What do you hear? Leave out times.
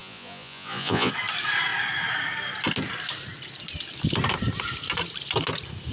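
Sharp, irregular knocks and clatter as a fishing net is pulled and sorted over an outrigger boat's hull.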